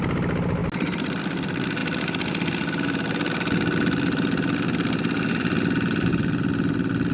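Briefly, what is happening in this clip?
Single-cylinder diesel engine of a two-wheel walk-behind tractor running under load as it drags a loaded trailer through deep mud.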